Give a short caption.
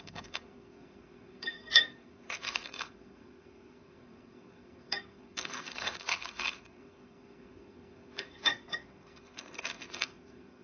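Crisp arare rice crackers picked one by one from their tray and set down on a ceramic plate: sharp little clicks, some with a brief ring, between bursts of dry rustling and scraping as the crackers are handled in the tray.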